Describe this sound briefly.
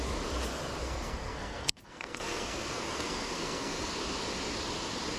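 Wind buffeting the microphone.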